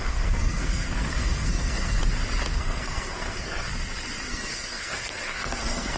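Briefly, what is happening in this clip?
Mountain bike rolling along a loose, gravelly dirt trail: tyres crunching over the grit and the bike rattling, with wind buffeting the microphone.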